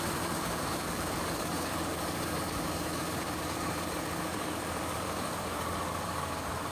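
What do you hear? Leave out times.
John Deere 6930 Premium tractor's six-cylinder diesel engine idling steadily.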